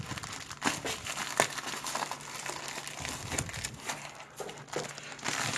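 Plastic padded mailer bag crinkling and crackling as it is handled and torn open by hand, with a string of irregular sharp crackles.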